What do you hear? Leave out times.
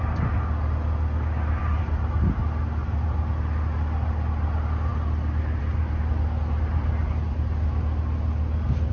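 Truck running with a steady low engine drone.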